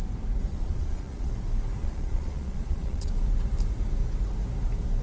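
Steady low rumble of a car driving slowly, heard from inside the cabin: road and engine noise. Two faint high ticks come a little over three seconds in.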